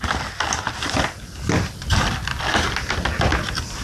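Cardboard box and paper packing rustling and crinkling as a boxed blood pressure monitor is unpacked, with a few sharp clicks and knocks of handling.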